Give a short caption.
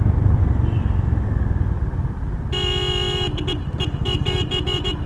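Motorcycle engine running with a low rumble.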